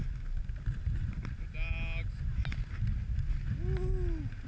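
Dog sled gliding over snow, a steady low rumble of runners and motion. A short high call comes about two seconds in, and a brief voice-like sound near four seconds.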